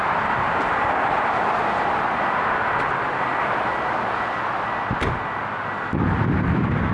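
A Toyota Corolla's trunk lid is shut with a single sharp slam about five seconds in, over a steady hiss. Near the end a low rumble of wind on the microphone comes in.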